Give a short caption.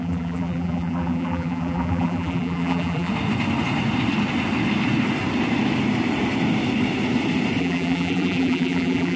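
KRL Commuter Line electric multiple unit passing along the track, its wheels rumbling on the rails.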